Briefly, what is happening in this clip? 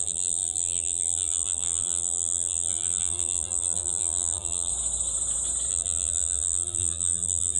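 A steady, high-pitched insect chorus keeps up without a break, with a few faint clicks.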